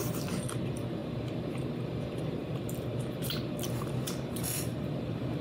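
A person chewing a mouthful of pizza fries with the mouth closed: faint chewing with a few small sharp clicks, over a low steady hum.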